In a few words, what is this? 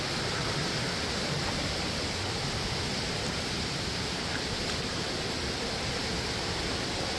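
waterfall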